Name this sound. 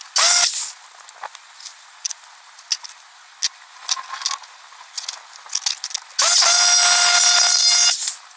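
jigsaw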